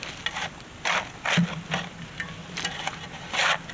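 Shovel digging into gravelly dirt: several short scraping strokes, with a sharp knock about one and a half seconds in.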